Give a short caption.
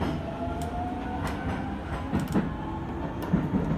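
Keisei 3000-series electric train heard from inside the cab as it gathers speed. The motor whine rises in pitch over a rumble of wheels on rail that grows steadily louder, with sharp clicks as the wheels pass over rail joints.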